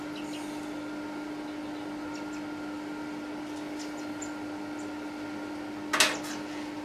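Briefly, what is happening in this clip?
Metal lathe running steadily with a steady hum, a workpiece turning between centres.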